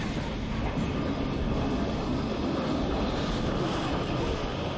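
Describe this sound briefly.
A Lisbon electric tram running along its rails: a steady, loud rumble of wheels and running gear.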